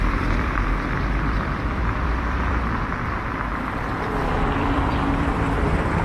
Soundscapes > Urban
250725 08h50 Albi Cathedral SW fountain OKM1
Subject : The drinking fountain SW of the cathedral, facing north to the cathedral. Date YMD : 2025 July 25 Location : Albi 81000 Tarn Occitanie France. Soundman OKM1 Binaural in ear microphones. Weather : Light grey sky (with small pockets of light). A few breezes About 16°c Processing : Trimmed and normalised in Audacity.